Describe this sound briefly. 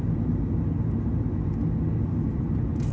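Steady cabin roar of a Boeing 737 MAX 8 during descent, heard from a window seat beside the wing: its CFM LEAP-1B turbofan and the rush of air over the fuselage. Mostly a deep, even rumble with a faint steady tone above it.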